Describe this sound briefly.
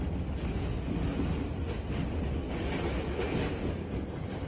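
R68 subway car running at speed, heard from inside: a steady rumble with wheels clattering over rail joints.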